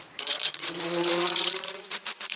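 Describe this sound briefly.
Aerosol spray-paint can hissing in bursts as black paint goes on for a third coat, between runs of quick rattling clicks from the can's mixing ball as it is shaken.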